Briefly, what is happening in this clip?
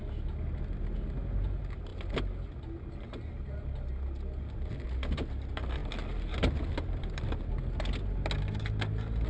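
Land Rover Defender 110 driving slowly off-road through tall grass, heard from inside the cabin: a steady low engine and drivetrain rumble with scattered knocks and rattles over rough ground.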